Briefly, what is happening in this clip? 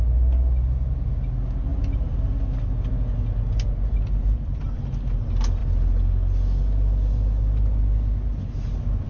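MAN TGX 470 truck's straight-six diesel engine heard from inside the cab: a steady low idle.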